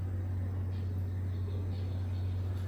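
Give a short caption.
A steady, unchanging low hum.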